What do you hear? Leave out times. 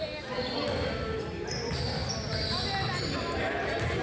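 A basketball bouncing on a hardwood gym floor, with sneakers squeaking sharply a couple of times, echoing in a large gymnasium, over people talking.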